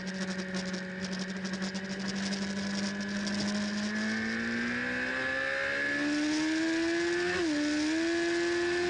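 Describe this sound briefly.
Superbike racing motorcycle engine at speed on track.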